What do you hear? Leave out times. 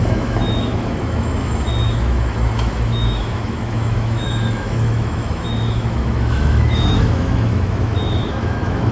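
A heavy vehicle's low, steady engine or machinery rumble.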